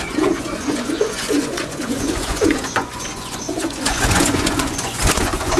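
A flock of domestic high-flying pigeons cooing in a loft, many low coos overlapping without pause. A few short sharp noises break in around the middle and toward the end.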